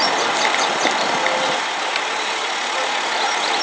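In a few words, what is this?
ambience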